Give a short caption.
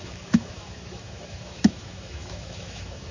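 Machete chopping.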